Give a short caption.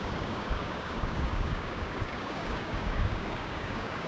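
Shallow river rapids rushing and splashing steadily over stones.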